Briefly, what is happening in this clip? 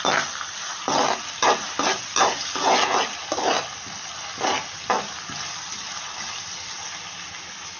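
A tempering of seasoning seeds, onions, green chillies and curry leaves frying in hot oil in a kadai, with a steady sizzle.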